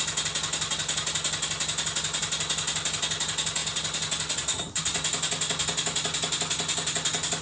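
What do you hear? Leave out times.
Stuart 5A model steam engine starting up and running.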